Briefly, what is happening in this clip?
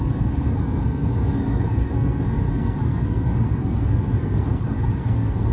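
Steady in-flight cabin noise of a Boeing 737 MAX 8 airliner: an even rush of airflow over the fuselage with the low hum of its CFM LEAP-1B engines.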